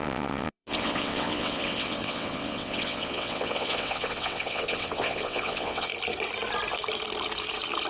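Freshly boiled water poured from an electric kettle into a stainless steel pan, a steady splashing pour. It follows an abrupt cut about half a second in from the kettle's steady boiling rumble.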